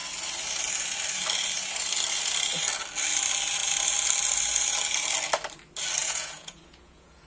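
Battery-powered toy car's motor and gears whirring as its wheels spin freely in the air, with short breaks about two and a half and five and a half seconds in, stopping about six and a half seconds in.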